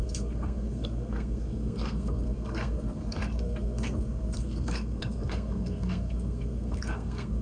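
Close-miked chewing with many small wet mouth clicks, over a steady low hum.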